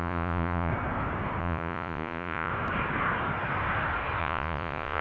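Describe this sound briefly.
Jet airliner's engines growing steadily louder as the aircraft approaches, with a faint whine that slowly falls in pitch.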